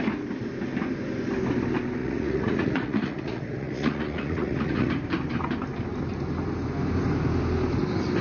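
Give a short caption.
Diesel engines of heavy earthmoving machinery running steadily under load, with scattered knocks and clanks.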